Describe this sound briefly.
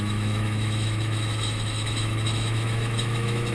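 Subaru Impreza WRX STI's turbocharged flat-four engine heard from inside the cabin, running at part throttle.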